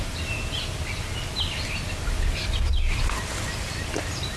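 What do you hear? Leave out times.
Wild turkey calling.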